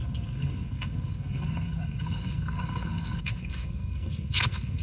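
Digging in dry earth with a wooden pole, over a steady low rumble: a few sharp knocks and scrapes from about three and a half seconds in, one much louder one near the end.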